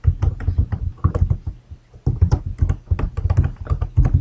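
Computer keyboard being typed on: a quick run of key clicks, with a brief pause a little after one and a half seconds in.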